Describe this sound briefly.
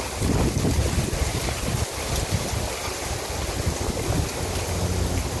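Wind buffeting the microphone outdoors: a low, uneven rumble with occasional swells.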